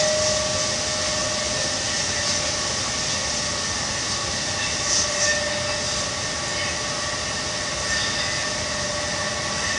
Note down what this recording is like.
Contact mic placed on a metal tram pole in Stromovka Park. This was made during an excursion for the New Maps of Time sound workshop in October 2009. You can hear the voices of some of the participants talking in the background